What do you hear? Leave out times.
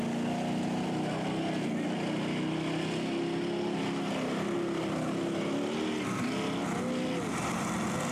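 Supercharged LS V8 (an LQ4 with an LSA supercharger) of a giant Jeep mud truck on tractor tires, revving up and down as it pushes through a water-filled mud pit, with the wash and splash of the tires churning the water.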